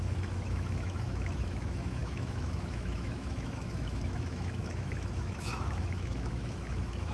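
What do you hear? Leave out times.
Steady running, splashing water from a backyard swimming pool's water feature, with a steady low hum underneath.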